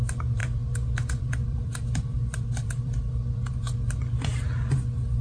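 Sticker sheets and paper being handled, making irregular light clicks and crackles, with a short rustle about four seconds in, over a steady low hum.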